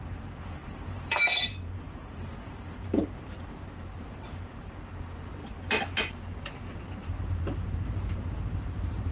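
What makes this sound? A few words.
hand tools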